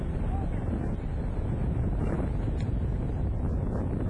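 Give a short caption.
Wind buffeting the microphone on the deck of a moving ferry: a steady low rumble with the ship's running noise underneath.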